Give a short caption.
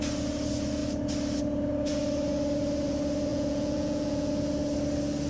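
Compressed-air paint spray gun hissing as it lays down high-build primer, the hiss starting and stopping in short passes as the trigger is pulled and released, over a steady mechanical hum.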